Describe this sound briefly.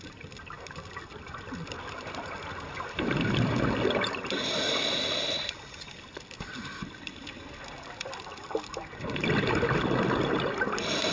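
Scuba diver breathing through a regulator, heard from inside a camera's underwater housing.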